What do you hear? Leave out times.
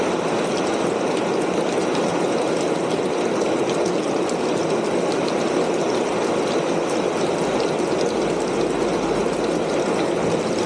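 Steady rain falling on a corrugated tin roof, an even, unbroken patter.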